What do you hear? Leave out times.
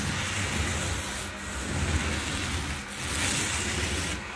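Paint roller on an extension pole rolling ceiling paint across a plasterboard ceiling.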